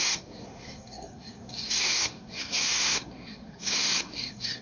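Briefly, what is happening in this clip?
Aerosol can of Motip wheel spray paint being sprayed in short passes.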